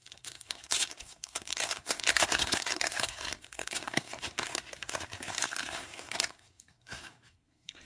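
Wax paper wrapper of a 1989 Topps football card pack being torn open and crinkled by hand, a dense crackling that eases off about six and a half seconds in.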